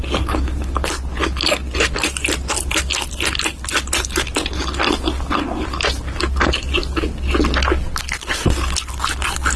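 Close-up chewing of a bread-and-egg breakfast sandwich, with a dense run of small sharp crunchy clicks from the bread as it is chewed.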